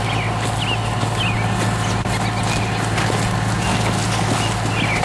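A horse's hooves clip-clopping at a walk, a few scattered steps over a steady low hum, with short high chirps coming and going.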